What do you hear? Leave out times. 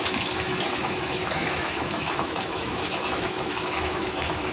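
Lentil fritters (paruppu vadai) deep-frying in hot oil.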